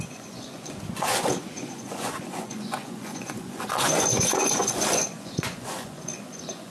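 Cardboard box batted and shoved across a wooden floor by a cat, giving scuffing, rustling knocks. There is a short burst about a second in and a longer one around four seconds in.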